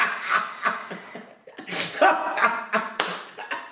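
A man laughing in short broken bursts, with one sharp click about three seconds in.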